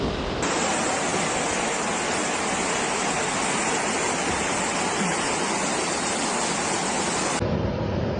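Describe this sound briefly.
Rushing floodwater with wind buffeting the microphone, a dense steady rush of noise.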